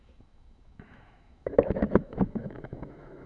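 Handling noise close to the microphone: a quick, loud run of knocks, clicks and rustles lasting about a second and a half, starting about one and a half seconds in after a near-quiet start.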